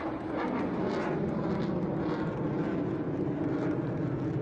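Jet aircraft flying overhead, a loud steady engine rumble that swells slightly about half a second in.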